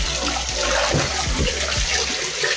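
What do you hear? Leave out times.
Kitchen faucet running into a stainless steel bowl of raw chicken pieces as hands rinse them, water splashing steadily, with a few knocks of the pieces and hands against the bowl.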